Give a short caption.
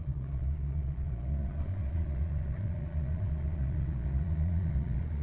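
Car engine running with steady road and tyre rumble, heard from inside the car.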